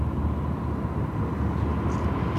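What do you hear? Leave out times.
A pair of BNSF diesel locomotives, led by GE ES44DC 7755, approaching and passing with their engine drone. It grows steadily louder, and its pitch dips as the units go by. Freight cars follow, rolling past with steady wheel-on-rail rumble and clatter.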